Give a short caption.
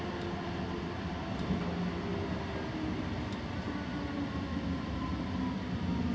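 Interior of an Alstom Citadis Spirit light-rail car on Ottawa's O-Train Confederation Line running between stations: a steady rumble of wheels on rail with an electric motor whine.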